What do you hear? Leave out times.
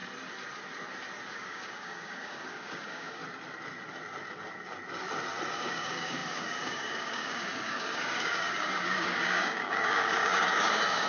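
Model railway train of goods wagons running past on the track.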